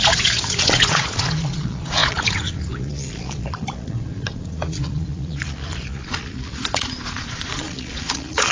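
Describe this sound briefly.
Shallow water splashing and trickling as a small glass tank is dipped and moved in a muddy pool.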